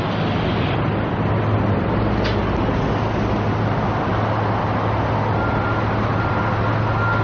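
Steady low drone of vehicle engines with a rushing hiss over it, and one short click about two and a half seconds in; a faint thin whine comes in about five and a half seconds in.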